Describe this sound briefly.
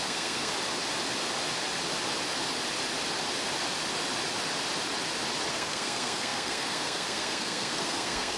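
A loud, steady rush of water from a waterfall with about 100 metres of free fall, heard close to where the water lands.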